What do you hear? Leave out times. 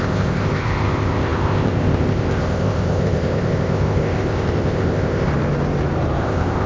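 Dirt modified race car's V8 engine running loud, heard from inside the cockpit.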